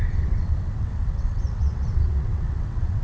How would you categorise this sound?
Soundscapes > Nature